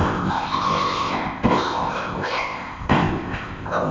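Pigs being herded in a concrete pen: several sudden thuds and scuffles from the animals, with a plastic sack swishing as it is waved at them.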